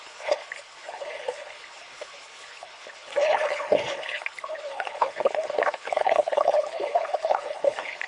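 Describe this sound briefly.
Muffled underwater water noise heard through a submerged camera.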